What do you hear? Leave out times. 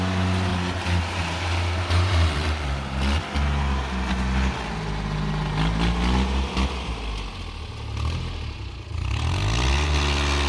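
Sonalika compact tractor's diesel engine revving hard under load.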